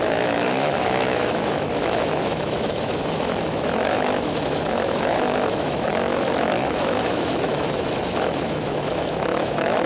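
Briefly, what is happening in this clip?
Off-road racing motorcycle engine heard from a helmet camera, running hard and rising and falling in pitch as the rider works the throttle, under a steady rush of wind noise.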